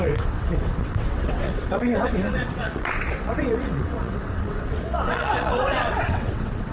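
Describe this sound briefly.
Players shouting and calling to each other during a small-sided football game on artificial turf, with the thud of the ball being kicked.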